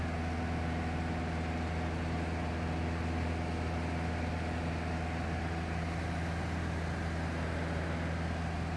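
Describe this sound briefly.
Light touring aircraft's piston engine and propeller heard from inside the cabin: a steady, low drone in flight.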